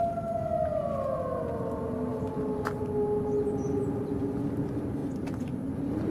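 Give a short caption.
Eerie ambient soundtrack intro: one long sustained tone that glides slowly downward over a steady low drone and a hiss, with a couple of faint clicks.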